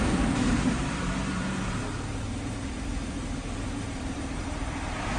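Car engine of a 2008 Chevy Equinox, heard from inside the cabin, revved to about 2,000 rpm at the start and then dropping back to a steady idle, with a slight rise again near the end.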